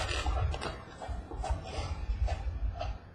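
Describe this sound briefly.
Trading cards being flipped through by hand.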